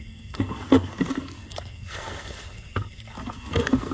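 Hands splashing and sloshing in a shallow puddle of muddy water while feeling for fish, in a run of uneven sharp splashes, the loudest about a second in and another near the end.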